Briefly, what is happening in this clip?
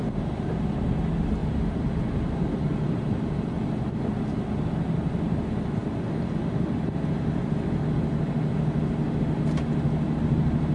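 A 4x4 vehicle being driven: the engine runs with a steady drone over rumbling road noise.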